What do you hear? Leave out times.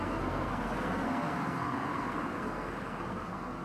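A car driving past on the road.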